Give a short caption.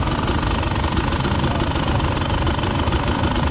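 Enduro motorcycle engine running steadily, close to the rider's onboard camera, with a rapid even beat of firing pulses.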